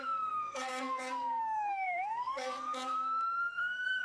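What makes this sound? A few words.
fire truck siren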